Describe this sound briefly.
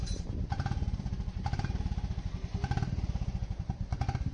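Royal Enfield Classic 350 Reborn's 349 cc single-cylinder engine idling through a trial aftermarket silencer, with a steady, heavy exhaust beat.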